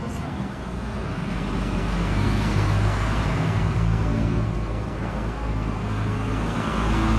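Steady rushing background noise with a low rumble, growing louder toward the end.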